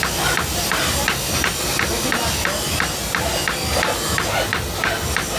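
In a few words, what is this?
ticking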